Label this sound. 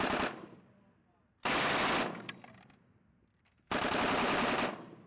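machine gun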